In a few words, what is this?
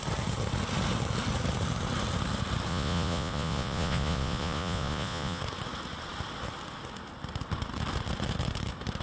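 firework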